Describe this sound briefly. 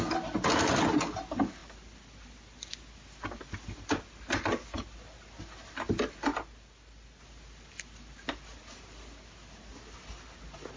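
Domestic sewing machine running a zigzag stitch through thick terry towelling in short stop-start runs.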